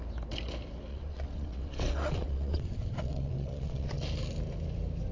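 Wheels rolling on concrete, a steady low rumble, with a sharp knock about two seconds in and a few lighter clicks.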